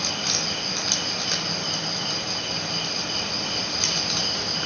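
Soft crinkling of a paper banknote being unfolded by hand, a few light crackles, over a steady high trill of crickets.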